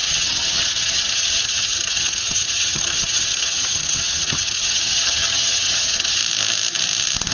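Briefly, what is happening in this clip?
MAG (gas metal arc) welding arc burning steadily with a continuous crackling hiss while a weld pass is run vertical-up on a 12 mm plate butt joint.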